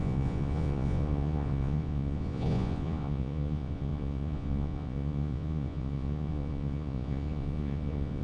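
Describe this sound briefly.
Inside a Kawasaki–CRRC Sifang C151B metro train.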